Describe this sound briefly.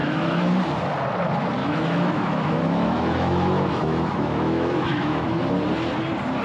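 A car sliding on smoking tires.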